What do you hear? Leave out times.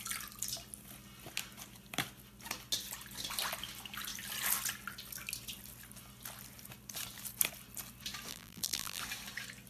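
Handfuls of wet mustard greens being lifted out of a steel bowl of pickling liquid and packed into a plastic container: irregular drips and small splashes of liquid, over a steady low hum.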